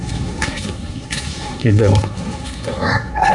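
A rooster crowing: one drawn-out, slightly wavering crow that begins about three seconds in and carries on past the end.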